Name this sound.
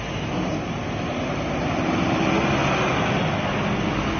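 bus engine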